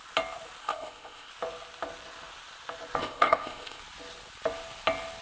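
Wooden spoon stirring sautéing mushrooms and shallots in a cast iron skillet over a steady sizzle. The spoon knocks against the pan about a dozen times, irregularly, and each knock rings briefly. The sizzle gets a little louder about two and a half seconds in.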